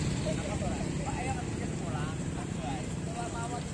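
Many motorcycle engines running together in a steady low rumble, with several people's voices talking over it.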